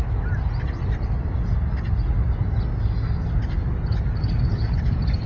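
Eurasian tree sparrows chirping faintly, with a short run of chirps near the end, over a steady low rumble.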